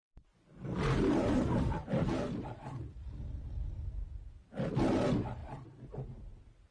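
Leo the Lion's roar from the MGM logo, played pitched up: two loud roars about four seconds apart, cutting off suddenly.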